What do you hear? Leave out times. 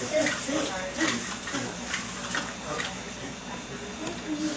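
A young child's wordless vocalizing in short, pitched bursts, mixed with light clicks and taps.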